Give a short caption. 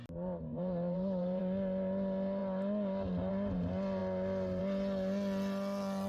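Air-cooled VW Beetle-bodied off-road race cars passing at high, fairly steady engine revs. The engine pitch jumps abruptly several times.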